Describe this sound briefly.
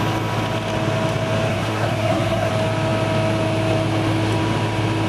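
Engine of a DESEC TL 70 tracklayer running steadily.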